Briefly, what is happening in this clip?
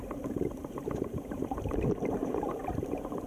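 Muffled sloshing and gurgling of water around a camera held underwater, with a few faint clicks.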